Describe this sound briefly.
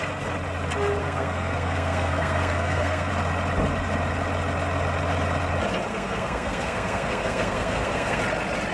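John Deere 7710 tractor's diesel engine running under load while the Veenhuis tipping trailer's body is raised to dump chopped corn silage, its pitch changing in steps several times.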